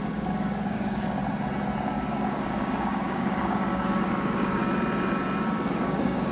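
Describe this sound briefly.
Roomba robot vacuum running across carpet.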